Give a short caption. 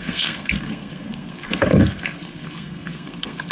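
Scattered small knocks and handling noises from gear on a fishing kayak.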